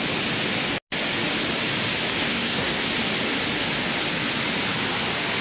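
Steady rush of water from a small waterfall and stream tumbling over rocks, a bright, even hiss. It cuts out completely for a moment about half a second in.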